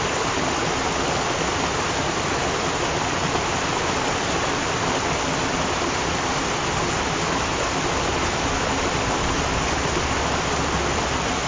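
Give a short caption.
A small wild mountain stream rushing steadily over its bed: an even, unbroken hiss of running water.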